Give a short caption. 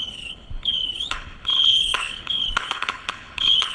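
Whistling fireworks going off in quick succession: about ten short whistles, each falling slightly in pitch, mixed with sharp cracking pops and ending in a double crack.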